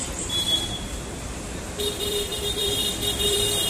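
Street traffic rumbling, with a vehicle horn held for about two seconds in the second half and a short toot about half a second in.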